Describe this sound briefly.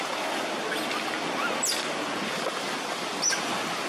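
Outdoor forest ambience.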